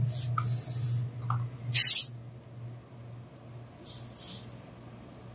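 Tailor's steam iron releasing short hisses of steam in several separate bursts, the loudest and longest about one and a half seconds in. A low steady hum runs under the first half and fades out, and a sharp click comes near the end.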